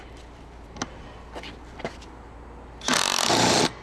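Makita TW007G 40Vmax cordless impact wrench hammering hard for under a second on a screw bolt in a wooden sill, loosening it. A few light clicks and knocks of the tool and socket being handled come before it.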